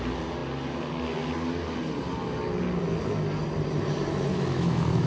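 Several speedway motorcycles racing, their single-cylinder 500 cc methanol engines running together at different, shifting pitches, getting louder toward the end as the pack comes closer.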